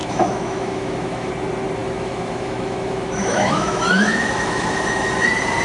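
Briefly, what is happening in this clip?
Yang CK-2A CNC lathe's spindle and 8-inch chuck spinning up toward its 3,800 RPM top speed.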